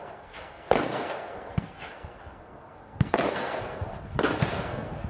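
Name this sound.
fireworks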